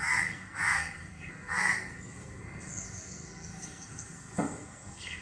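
A crow cawing three times in quick succession, with faint high chirps of small birds after it and a single short knock about four seconds in.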